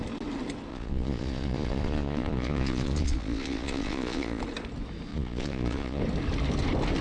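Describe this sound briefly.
Mountain bike riding down a dirt trail: wind buffeting the camera microphone over tyre noise, with frequent short clatters and rattles from the bike over bumps.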